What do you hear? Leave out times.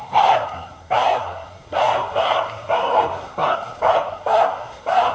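Meerkat calling over and over while being hand-fed.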